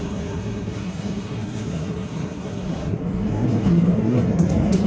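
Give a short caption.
MAZ-105 articulated city bus heard from inside the passenger cabin: the engine runs steadily.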